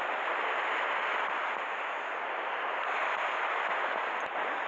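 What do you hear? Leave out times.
Sea surf washing against a rocky shore: a steady rushing wash of water, with a few faint clicks.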